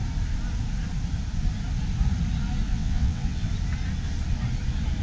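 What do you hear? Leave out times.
Indistinct background voices over a steady low rumble.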